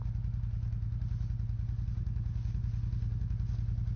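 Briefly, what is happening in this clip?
Side-by-side UTV engine running with a steady low drone, its revs rising and falling a few times as it drives through grass.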